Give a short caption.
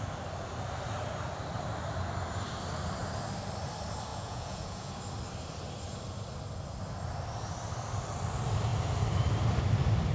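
Boeing 737-800 jet engines running as the airliner taxis past.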